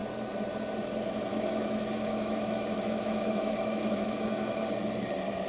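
Washing-machine universal motor running from a 12 V battery at very high speed with its field winding disconnected: a steady whine made of several held tones.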